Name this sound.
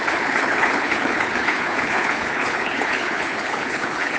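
applause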